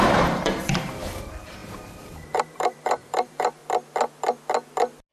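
A loud knock, with a few lighter ones after it, as a plastic tray of rocket canisters is turned over and set down on the table. Then a wall clock ticks quickly, about five ticks a second, for under three seconds.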